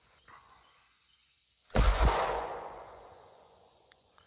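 A single shot from a Hi-Point C9 9mm pistol a little over one and a half seconds in, followed by a quick echo, the report fading away over about a second and a half.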